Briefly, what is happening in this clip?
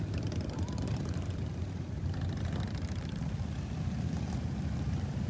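Motorcycle running at riding speed, a steady low engine drone mixed with wind rumble on the microphone.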